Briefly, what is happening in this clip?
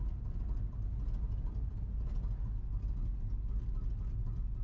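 An old, worn Ford car's engine running with a steady low drone.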